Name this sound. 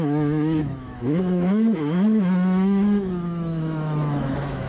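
motocross bike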